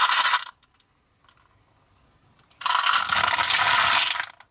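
M&M's candies pouring from a clear plastic tub onto more candies in a plastic tray: a dense rattle of many small hard pieces. It comes in two bursts, one stopping about half a second in and the other starting about three seconds in and stopping shortly before the end.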